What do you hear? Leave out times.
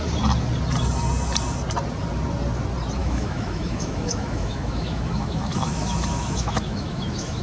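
Steady low background rumble with a few faint scattered clicks.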